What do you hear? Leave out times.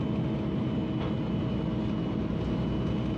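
MAN NL 273 T3 LPG city bus's gas engine running steadily, with a hum of several steady tones.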